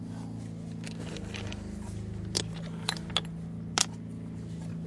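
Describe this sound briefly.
Stones clacking against each other as cobbles and flagstone pieces are set by hand.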